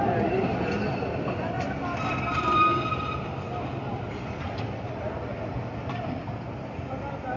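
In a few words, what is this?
passenger train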